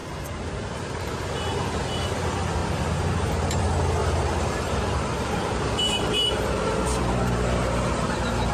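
Street traffic: a motor vehicle's engine rumbles past, swelling for several seconds, with two short high beeps of a horn, the second and louder about six and a half seconds in.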